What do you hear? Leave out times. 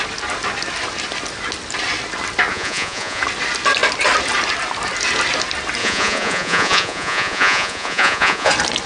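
Breaded chicken-and-potato tikkis deep-frying in hot oil in a wok: a steady sizzle with quick, irregular crackles.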